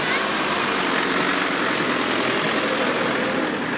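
Steady engine noise from a Mercedes fire-brigade van standing close by, with a child's voice faintly heard near the start.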